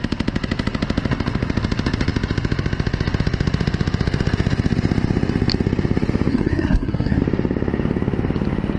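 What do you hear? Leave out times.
Railroad speeders' small engines running with a rapid, popping exhaust beat as the cars pass on the track.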